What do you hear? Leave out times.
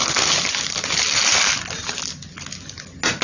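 Plastic instant-noodle packets (Indomie goreng) being cut open with scissors and handled: a string of crackles, rustles and crinkles from the wrapper and seasoning sachets.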